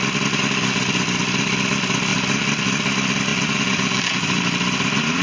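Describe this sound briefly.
Mariner 75 HP inline two-stroke outboard running on a garden-hose flush hookup out of the water, being test-run after a carburetor and fuel pump rebuild.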